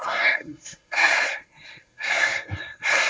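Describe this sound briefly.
A man breathing hard through the strain of holding a wall sit with a weight plate.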